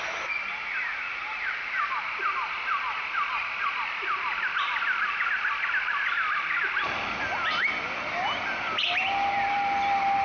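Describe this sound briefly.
Several birds calling and singing together.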